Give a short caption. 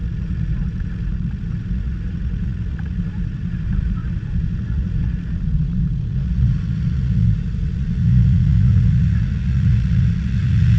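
Land Rover Discovery engine running at low revs as the vehicle creeps along a muddy, rutted track, its low rumble swelling and easing with the throttle.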